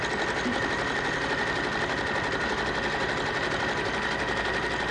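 Sewing machine stitching a seam at a steady fast speed: a rapid, even clatter of the needle with a steady motor whine.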